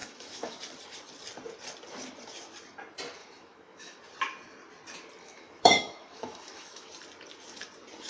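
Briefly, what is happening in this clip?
Metal spoon beating thick besan (gram flour) batter in a stainless steel bowl: quick clinks and scrapes of the spoon against the bowl.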